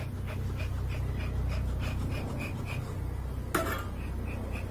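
Agitated honeybees buzzing around an opened hive: a steady low hum, with faint ticking repeating several times a second and a single sharp knock near the end.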